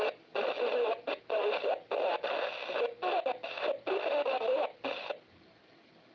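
A noisy voice transmission from an amateur radio transceiver's speaker: a station answering on the net, in choppy bursts like speech. It stops about five seconds in, leaving a faint hiss.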